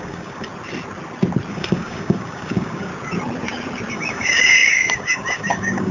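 Small tabletop fountain's water trickling, with a few light taps as a kitten paws at the fountain. Near the middle comes the loudest sound, a high, wavering animal call lasting about a second and a half.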